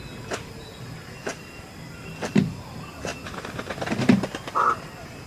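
Greater bird-of-paradise giving a few harsh, crow-like calls from about halfway through, the loudest near the end, over a steady high insect drone and faint ticks about once a second.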